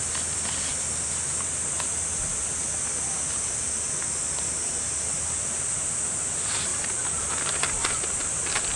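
Steady high buzz of insects over the rushing of a river. About two thirds of the way through come a few light clicks and rustles.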